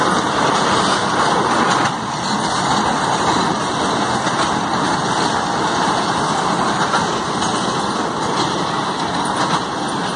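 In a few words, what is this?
miniature train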